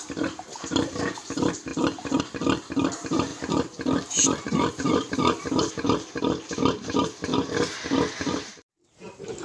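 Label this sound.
pig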